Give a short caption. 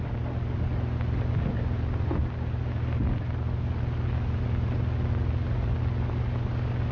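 Steady low electrical hum and hiss of an old optical film soundtrack, with scattered crackles and clicks.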